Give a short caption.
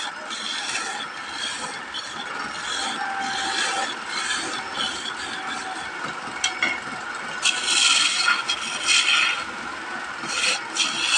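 Wood lathe running with a steady whine while a hand-held turning chisel cuts the spinning wooden blank, a scraping, rasping cut in repeated short passes.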